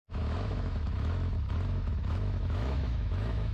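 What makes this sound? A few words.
motorcycle engine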